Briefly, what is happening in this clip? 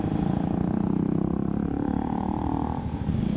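Italika Vort-X 300 sport motorcycle engine running under way, with a steady rumble of road and wind noise.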